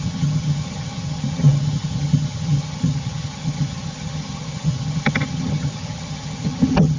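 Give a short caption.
Irregular low bumps and rumble from people moving around a meeting room, picked up by the desk microphones.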